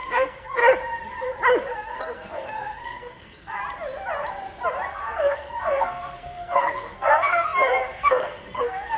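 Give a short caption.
A pack of hunting hounds giving tongue (baying) on a wild boar's scent during a boar-hunting hound trial.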